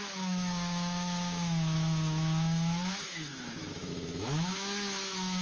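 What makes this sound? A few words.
chainsaw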